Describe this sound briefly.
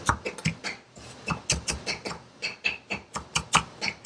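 Kitchen knife chopping fresh parsley on a thick wooden chopping block.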